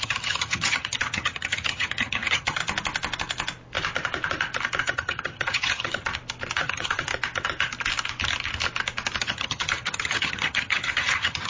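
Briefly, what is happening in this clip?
Typing on a BlitzWolf BW-KB1 63-key mechanical keyboard with Gateron red (linear) switches.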